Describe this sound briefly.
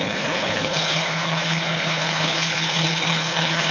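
Engines of a giant radio-controlled B-29 model aircraft running on the ground.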